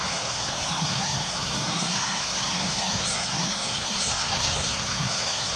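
Steady outdoor background noise: an even hiss over a low rumble, with a few faint high ticks in the second half.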